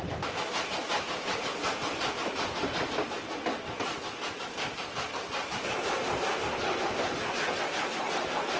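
Ex-South Australian Railways steam locomotive 520 working under steam: quick, even exhaust beats up the chimney, several a second, over a steady hiss of steam.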